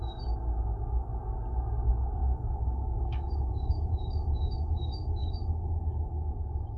Rytmečio g., Karkiškės, Lithuania - Water tower ladder drone
Dual contact microphone recording of the metal ladder of a water tower. Wind, general ambience and occasional traffic sounds are resonating and blending into a low frequency drone.